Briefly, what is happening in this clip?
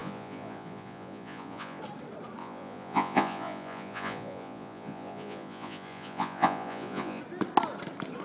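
Rubber handball being struck by hand and rebounding off a concrete wall in a one-wall handball rally.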